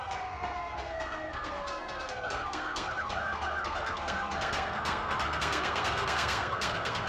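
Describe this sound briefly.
Fire engine sirens: first a falling wail.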